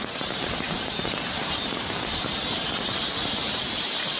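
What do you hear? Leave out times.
Heavy rain falling on a wooden boardwalk and forest foliage: a dense crackle of close drops over a steady hiss.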